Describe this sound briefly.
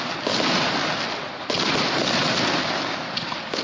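Starmine fireworks barrage: aerial shells launching and bursting in quick succession, a dense run of booms and crackle that hardly lets up.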